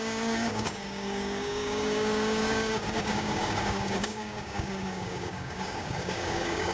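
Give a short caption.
Caterham Seven's Cosworth 2.4 four-cylinder race engine pulling hard on track. The revs climb.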